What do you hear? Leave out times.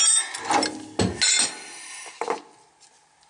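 A metal wrench clinking and knocking as it works the fitting on a heating-oil tank's outlet valve.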